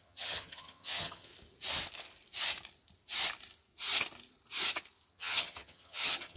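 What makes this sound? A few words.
scraping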